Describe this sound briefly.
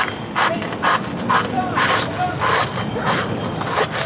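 Irregular scraping and rubbing of metal at a Johnson 25 hp outboard's corroded transom clamp bracket as white corrosion is worked out of it.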